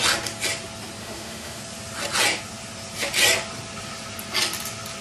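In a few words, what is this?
knife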